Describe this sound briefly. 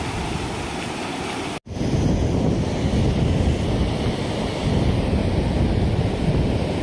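Steady rush of floodwater pouring over the spillway of an overflowing dam, mixed with wind buffeting the microphone.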